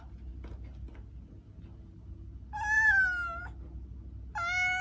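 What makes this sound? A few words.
cat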